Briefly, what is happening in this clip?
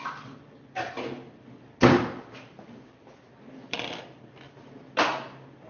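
Sharp knocks and clunks of things being handled around a kitchen, about six of them spread through the stretch, each dying away quickly.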